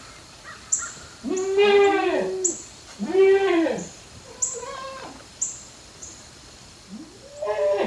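Goats bleating: several drawn-out calls, each rising then falling in pitch, with two overlapping about one and a half seconds in.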